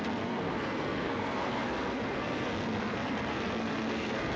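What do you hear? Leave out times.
Union Pacific intermodal freight train's double-stack container cars rolling past: a loud, steady rumble of steel wheels on rail, with clicks from the wheels.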